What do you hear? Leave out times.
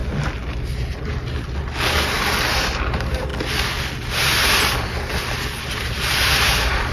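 A sponge soaked in thick cleaning-solution suds being squeezed and kneaded by gloved hands in a basin: wet squelching and sloshing foam.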